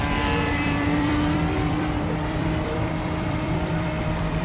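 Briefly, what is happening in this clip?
Electric motor and propeller of a Flyzone Switch RC floatplane droning in flight. Its pitch rises and falls a few times as the plane passes and the throttle changes.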